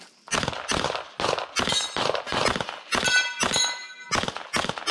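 Semi-automatic pistol fired in a rapid string of about eleven shots, mostly in quick pairs, the usual two hits per target in an IPSC stage.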